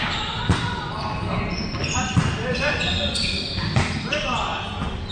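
Volleyball being struck during a rally: four sharp slaps of the ball, the loudest a little past the middle, ringing in a large hall. Short high squeaks of sneakers on the hardwood court come in between.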